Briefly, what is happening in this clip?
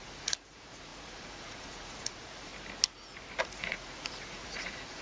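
Small plastic clicks and taps, scattered irregularly, as the clear plastic gearbox and motor of a mechanical light timer are handled and pressed back together, over a faint steady hiss.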